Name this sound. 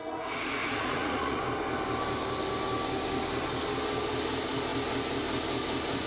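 locomotive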